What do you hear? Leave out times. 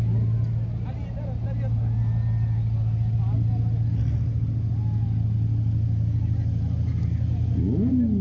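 Sports car engines running at low speed as the cars roll past one after another, a steady low drone.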